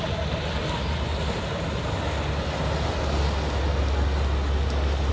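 Steady low rumble of a motorboat under way, with wind on the microphone and water noise; the rumble grows stronger about halfway through.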